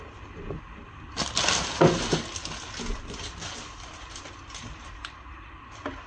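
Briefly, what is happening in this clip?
Handling noise from unboxing a pair of sneakers: paper and plastic rustling and crinkling, with scattered sharp knocks and taps as the shoes and cardboard box are moved.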